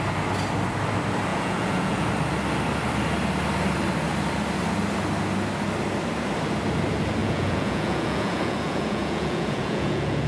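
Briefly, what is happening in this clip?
KiHa 185 diesel railcar engines running loudly and steadily at a station platform as the limited express readies to leave.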